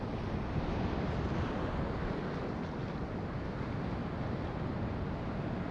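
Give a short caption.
Ocean surf washing in around the microphone, a loud continuous rush of foam and water that swells with each incoming wave.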